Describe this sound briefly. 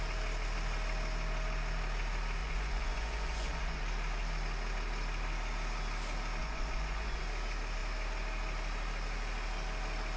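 LMTV military truck's diesel engine running steadily, growing slightly fainter as the truck pulls out through the shop door.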